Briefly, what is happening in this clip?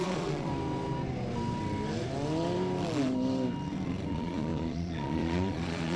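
Several old street-car engines revving hard and dropping back again and again as a field of battered cars races and shoves across a muddy dirt track.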